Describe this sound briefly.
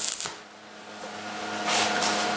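ESAB Rebel 215ic welder's cooling fan running with a steady hum.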